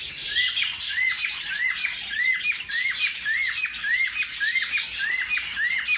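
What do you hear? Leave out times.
White cockatiels in a cage calling.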